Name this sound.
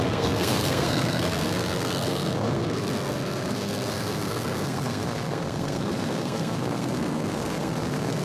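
car engine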